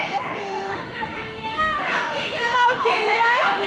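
Several high-pitched voices shouting and calling over one another, densest and loudest in the second half.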